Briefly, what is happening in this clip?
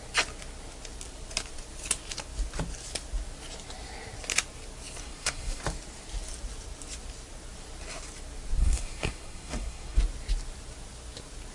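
Trading cards being handled on a table: cards slid, tapped and set down, giving irregular light clicks and taps with a few soft thumps.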